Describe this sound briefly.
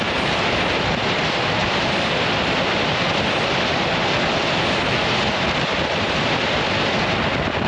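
Loud, steady rush of wind over the microphone on a Honda GoldWing GL1800 motorcycle moving at motorway speed, mixed with road noise.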